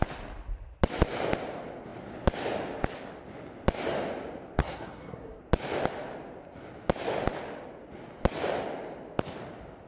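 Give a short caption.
A 16-shot 200-gram Winda Fireworks 'Strong Man' cake firing in sequence.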